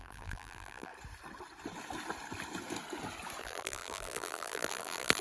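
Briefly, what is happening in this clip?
Doberman running and wading through shallow river water, its legs splashing.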